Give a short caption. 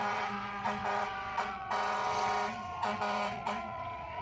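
Several emergency-vehicle sirens sounding at once, their wails rising and falling over each other.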